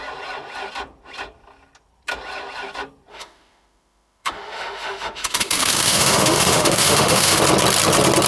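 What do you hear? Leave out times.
Ford/Lincoln 460 V8 with no headers.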